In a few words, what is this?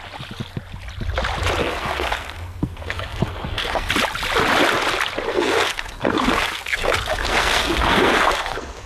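beach waves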